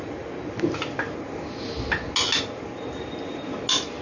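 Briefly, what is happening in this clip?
A spoon clinking and scraping as chicken salad is spooned from a paper plate into a small bowl.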